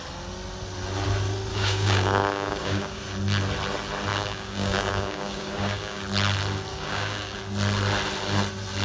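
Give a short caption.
Electric RC helicopter (ALZRC Devil 380) in flight: steady whine of the motor and main rotor with a buzz.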